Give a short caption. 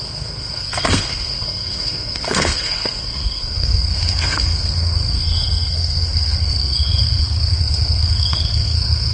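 Insects shrilling in a steady high drone.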